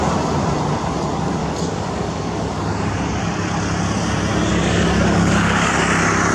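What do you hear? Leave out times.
Road traffic: a run of passing vehicles, the noise swelling and fading in slow waves, with about four louder passes.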